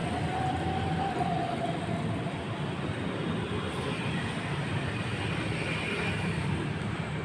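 Steady low mechanical rumble without breaks or distinct knocks, with a faint steady whine near the start.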